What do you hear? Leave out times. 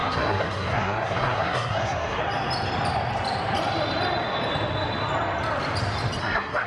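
Basketball game sounds on a hardwood gym court: the ball bouncing, short high sneaker squeaks several times, and indistinct voices of players and spectators throughout.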